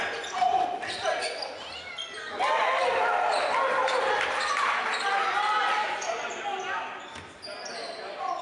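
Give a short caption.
Basketball game sounds in a large gym: a ball being dribbled on the hardwood floor, with players and spectators calling out.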